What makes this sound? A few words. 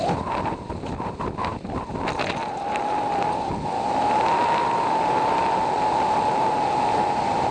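aircraft engine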